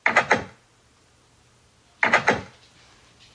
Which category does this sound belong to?
Sound effects > Vehicles